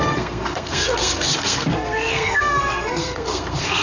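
Domestic cat meowing in protest several times while held by the tail for anal gland expression, its calls drawn out and bending in pitch. Paper tissue rustles, and a single thump sounds about two seconds in.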